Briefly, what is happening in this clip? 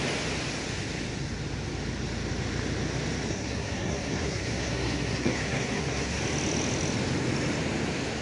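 Surf breaking and wind rushing over the microphone, with a vehicle engine running steadily underneath.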